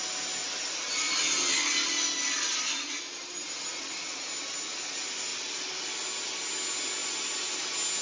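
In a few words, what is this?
table saw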